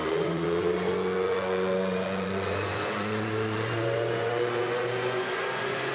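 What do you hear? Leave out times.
Turbocharged Ford Festiva's engine running hard under load on a chassis dyno, its pitch climbing slowly and steadily as the revs rise through a pull.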